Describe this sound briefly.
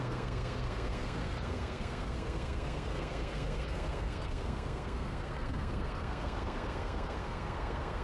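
Steady traffic noise from a six-to-eight-lane road below, a dense wash of passing cars and buses with a heavy low rumble.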